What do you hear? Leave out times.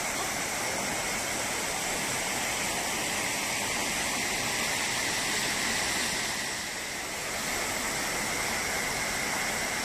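Small rocky forest stream babbling over stones.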